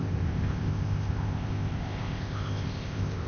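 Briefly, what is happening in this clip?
Street traffic: a steady rumble of passing vehicles.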